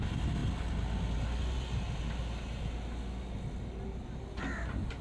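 Volvo EW145B wheeled excavator's diesel engine running with a steady low hum while the machine slews round and lowers its bucket. Two short sharp sounds come near the end.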